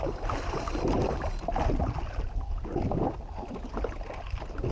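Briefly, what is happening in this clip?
Sea water slapping and sloshing against the hull of a drifting jet ski, with wind buffeting the microphone as a low rumble that swells and eases unevenly.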